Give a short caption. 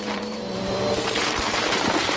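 Bissell Power Force Helix upright vacuum sucking up piles of torn cardboard, paper, plastic tubes and beads from carpet: dense crunching and crackling with scattered sharp clicks of debris rattling into the nozzle, over the steady hum of the motor.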